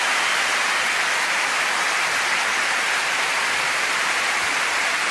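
Steady, even hiss of noise with no tune or rhythm, like static or heavy rain.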